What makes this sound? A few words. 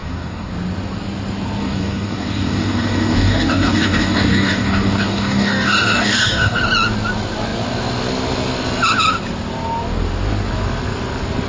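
scooter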